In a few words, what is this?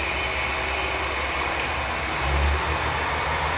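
diesel train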